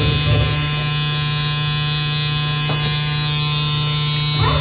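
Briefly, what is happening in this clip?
Tattoo machine buzzing steadily as the needle works ink into skin.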